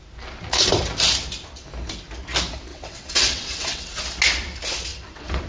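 Stiff 27-gauge galvanized hardware cloth being handled and pressed flat on a concrete floor, crinkling and rattling in irregular scrapes and clicks, with one sharper snap a little past halfway.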